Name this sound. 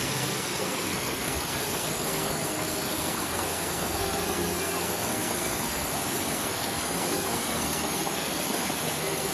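waterfall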